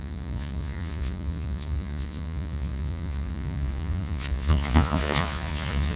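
Metal fish lip-grip clicking and jangling as it is handled and unclipped from a fish's jaw: one sharp click at the start, scattered light clicks, and a cluster of clicks and rattles about four and a half seconds in, over a steady low rumble.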